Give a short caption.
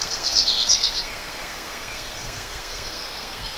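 Outdoor ambience: a steady rushing background noise with small birds chirping and trilling in a few short phrases.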